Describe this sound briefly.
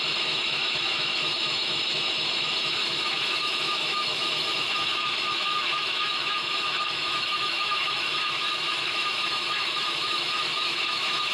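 2x72 belt grinder running steadily with a medium-coarse surface conditioning belt, a steel knife blade held against the belt at times, giving a dense hiss over a steady whine.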